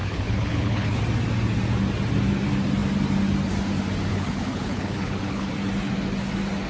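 2018 Ford F-150 Raptor's 3.5-litre twin-turbo V6 idling with a steady low drone.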